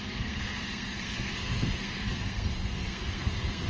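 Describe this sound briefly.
Ex-Salzkammergut-Lokalbahn No. 12 narrow-gauge steam locomotive working toward the listener.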